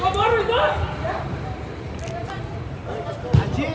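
Voices calling out during play, then a single sharp thump about three and a half seconds in: a football being kicked.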